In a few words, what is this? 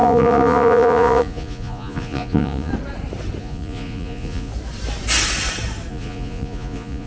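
bell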